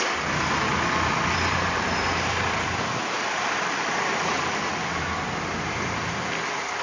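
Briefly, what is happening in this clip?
A motor engine running.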